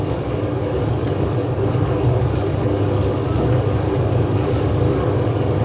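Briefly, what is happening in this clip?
Daishi 300 Tamahagane straight razor being honed in small circles on a wet Hatahoshi whetstone with slurry: a steady, continuous scraping.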